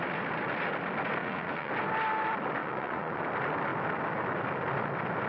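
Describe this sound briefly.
A dull, steady roar from an archival war-footage soundtrack.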